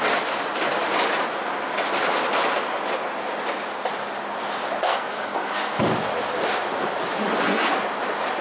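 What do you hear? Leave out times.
Cabin noise inside a Chiba Monorail 1000 series car.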